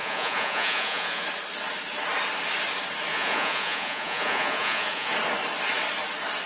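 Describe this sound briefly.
Oxy torch flame hissing steadily as it heats a steel axle bearing collar to red heat for a shrink fit.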